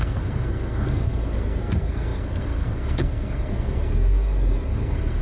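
Steady low rumble of a car driving, heard inside the cabin, with two sharp knocks about a second apart midway and a deeper swell of rumble near the end.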